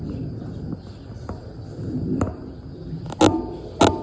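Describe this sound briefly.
Scattered sharp clicks and knocks at irregular intervals.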